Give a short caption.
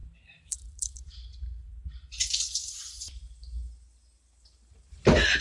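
Household knocks and thumps.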